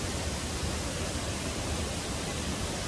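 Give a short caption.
A wide waterfall pouring over a rock ledge and crashing into the pool below: a steady, unbroken rushing noise with a deep low rumble.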